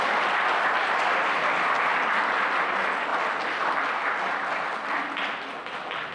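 Audience applauding: a dense, even wash of clapping that thins out near the end into scattered individual claps.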